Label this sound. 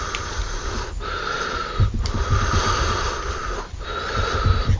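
breathing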